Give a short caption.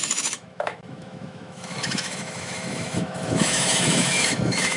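Wood spinning on a lathe being worked with a turning tool: a steady rasping scrape that breaks off and starts again abruptly many times.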